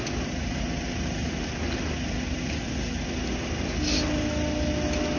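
Idling vehicle engine: a steady low rumble with a continuous hum, a second higher hum joining about four seconds in, and a brief hiss at the same moment.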